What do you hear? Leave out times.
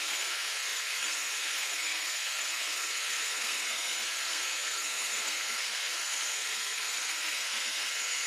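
Angle grinder at 11,000 rpm driving a Dry Magic blind-hole drill bit into hard tile.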